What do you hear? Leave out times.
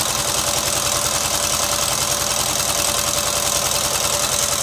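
Homemade four-cylinder radial Stirling engine built from soda cans and PVC pipe running, its wire connecting rods and steel-rod crankshaft making a rapid, steady mechanical clatter that eases slightly in level.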